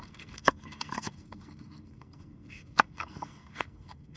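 Wooden boards knocking and scraping on a concrete slab as they are shifted into place around a plexiglass panel. There are a few sharp, scattered knocks, the loudest about three seconds in.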